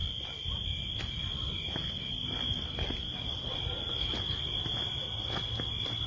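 Night insects trilling as one steady high-pitched tone, over faint low rustling and scattered light clicks from footsteps and phone handling. The trill cuts off suddenly at the end.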